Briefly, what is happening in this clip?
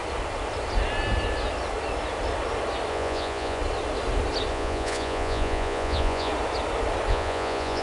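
Diesel freight locomotive approaching in the distance.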